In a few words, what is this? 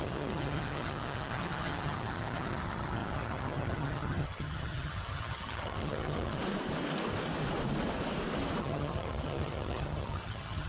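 sea waves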